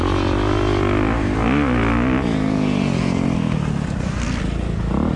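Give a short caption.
Motocross dirt bike engine revving hard, its pitch climbing and dropping again and again as the rider accelerates, shifts and backs off through the corners and straights.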